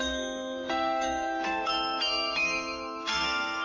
Pl. du Marché aux Chevaux, Bourbourg, France - Bourbourg - Carillon de l'église
Bourbourg (Département du Nord)
carillon de l'église St-Jean-Baptiste
Maître carillonneur : Monsieur Jacques Martel
France métropolitaine, France, 16 June 2020, 10:00